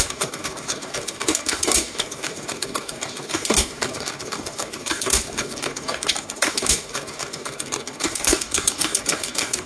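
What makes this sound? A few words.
stationary engine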